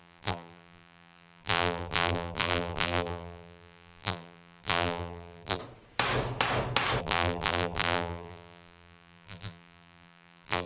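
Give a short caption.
Hammer blows driving a new wheel bearing into a Polaris Outlaw's aluminium IRS rear carrier hub resting on a wooden block. Two light taps.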